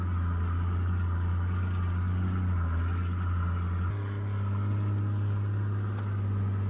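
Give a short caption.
4WD engine running steadily under load while driving on soft sand, heard from inside the cabin as a loud, constant drone.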